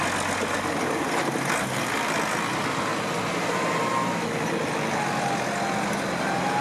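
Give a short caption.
Diesel farm tractors driving past one after another, their engines running at a steady rumble.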